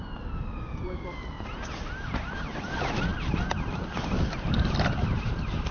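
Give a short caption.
An emergency vehicle siren: one slow wail that rises, holds and falls away.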